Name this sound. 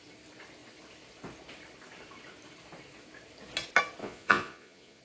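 spoon in pot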